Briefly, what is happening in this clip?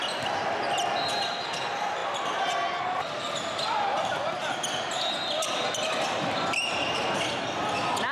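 Basketball game in a gym: many voices talking over one another, with a ball bouncing on the hardwood court and sharp sneaker squeaks a few times.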